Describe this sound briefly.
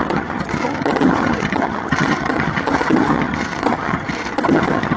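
Fireworks display: a steady run of bangs and crackling bursts at uneven intervals.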